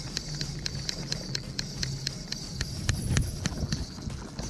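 Spinning reel being cranked to retrieve line, giving a regular click about five or six times a second that fades out near the end, with wind rumbling on the microphone.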